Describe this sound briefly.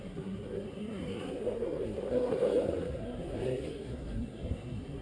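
Longboard wheels rolling over a concrete deck.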